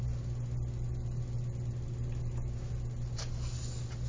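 Steady low electrical hum with faint hiss from the recording, with a faint click about three and a half seconds in.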